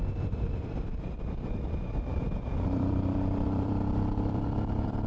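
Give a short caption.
Motorcycle engine running while riding along a road, with heavy wind rush on the camera microphone.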